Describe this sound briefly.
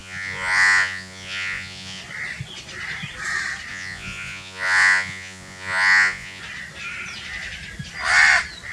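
House crows cawing over and over: short, harsh caws, often two or three in quick succession, from several birds in turn.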